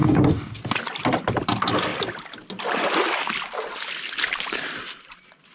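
A canoe knocking and scraping onto a rocky shore, with a heavy thump about half a second in. This is followed by a stretch of rustling and crunching through brush and dry dead branches, which fades to faint handling noise near the end.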